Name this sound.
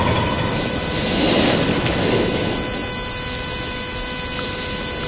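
turkey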